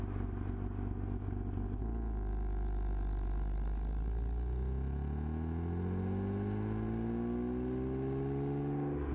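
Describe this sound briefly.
Mitsubishi Eclipse engine and exhaust under acceleration, climbing in pitch through the gears.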